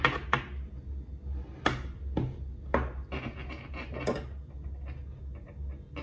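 Hands setting cut blocks of kinetic sand down on a hard tabletop and pressing them against a moulded sand shape: a string of short taps and soft rubs, with a quick cluster of taps in the middle.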